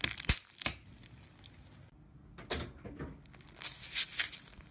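A car tyre rolling over small plastic sachets, which burst with a few sharp pops and crackles in the first second. After a break, a tyre crushes a liquid-filled object: some crunching, then a loud spraying hiss for about a second as the liquid squirts out.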